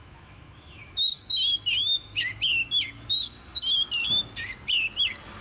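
Oriental magpie-robin singing: a loud run of quick, sweeping whistled notes, about three or four a second, starting about a second in and stopping about five seconds in.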